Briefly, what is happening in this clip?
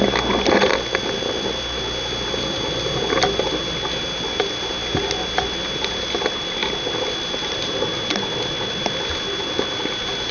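Underwater ambience heard through a camera's waterproof housing.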